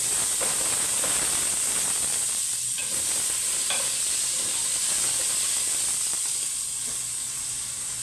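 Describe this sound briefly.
Diced carrots, potatoes and tomatoes sizzling as they fry in hot oil in a stainless steel pot, with a wooden spatula knocking and scraping against the pot now and then.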